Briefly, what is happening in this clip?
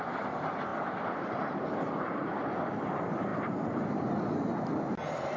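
Jet noise from a formation of Alpha Jets flying past, a steady rushing sound from their Larzac turbofan engines.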